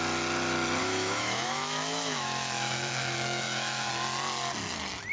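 Modified mud-racing truck's engine revving hard as it launches and pulls through the mud. The pitch climbs at the start, dips briefly about two seconds in, and fades away near the end, where a brief high sound follows.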